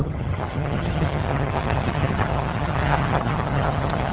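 Vehicle on the move, with a low rumble and wind buffeting the microphone.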